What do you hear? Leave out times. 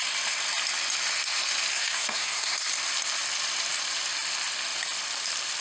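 Oil sizzling steadily in a frying pan as freshly added wet ginger and green chilli paste fries among cauliflower and potato pieces. A few brief knocks sound over it.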